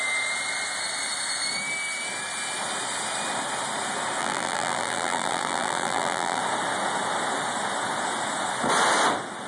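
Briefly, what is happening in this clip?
Jet engine of a jet-powered Kenworth semi truck running with a steady high whine.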